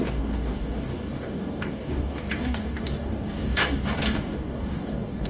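Scattered light metallic clicks and clinks of a sheet-metal drive bracket and parts being handled and fitted inside a small metal PC case, with one louder click about three seconds in.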